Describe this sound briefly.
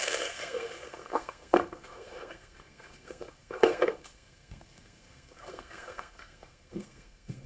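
Light clicks, taps and clinks of small metal clock parts, tools and glass being handled on a watchmaker's bench.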